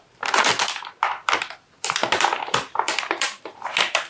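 Motherboard's anti-static plastic bag crinkling in irregular short rustles as it is handled.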